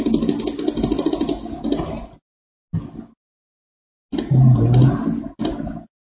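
A rapid, even run of computer mouse clicks, about eight a second, over a low rumbling background noise. The clicks stop about one and a half seconds in, and the sound then drops out to dead silence, broken by a few short bursts of low noise.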